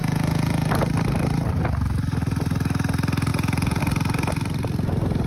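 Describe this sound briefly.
Royal Enfield Meteor 350's single-cylinder engine running loud through an aftermarket Mini Punjab free-flow silencer.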